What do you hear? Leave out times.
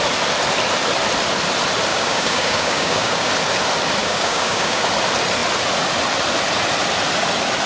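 Shallow creek rushing over rocks in a riffle, a steady even rush of water.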